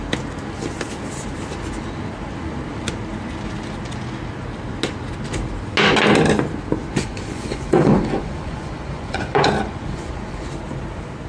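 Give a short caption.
Handling noise from a smartwatch, its strap and its hard display packaging: scattered faint ticks.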